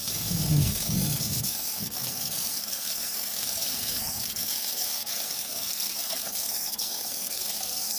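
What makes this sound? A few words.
spray gun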